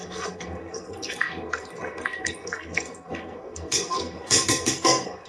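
Metal ladle scooping fermented grape wine in a plastic bucket, the liquid sloshing and dripping, with a few sharp knocks about four to five seconds in.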